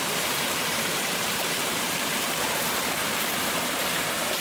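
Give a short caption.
Small creek water spilling over a low rock ledge in a little waterfall: a steady splashing rush.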